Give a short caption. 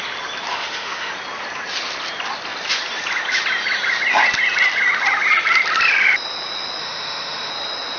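Rainforest ambience on trail-camera audio: a dense chorus of insects and frogs with steady high-pitched trills, its character changing abruptly several times where the clips cut. Early on there is quick chirping.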